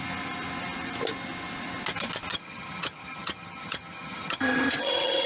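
Pneumatic brad nailer firing a quick run of shots into plywood, about a dozen sharp pops. Near the end a louder steady motor hum starts, fitting the air compressor kicking on to refill.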